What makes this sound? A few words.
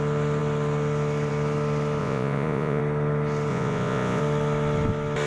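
outboard motor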